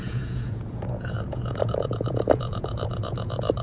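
Steady low drone of a Ford Focus ST's engine and road noise heard inside the cabin while driving. Over it there is a short hiss at the start, then a faint fast-pulsing higher tone and a few soft knocks.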